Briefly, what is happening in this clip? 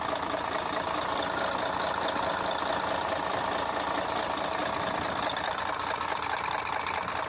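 Mercedes-Benz Actros truck diesel engine idling steadily after a fresh engine-oil and filter change, run to check the service.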